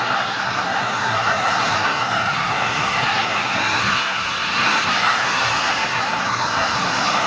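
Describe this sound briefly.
Endeavor Air CRJ regional jet's twin rear-mounted CF34 turbofans running as it taxis past after landing.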